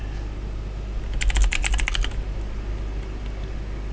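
Computer keyboard keys typed in a quick run of clicks, about one and a half seconds in, as a short shell command is entered, over a steady low hum.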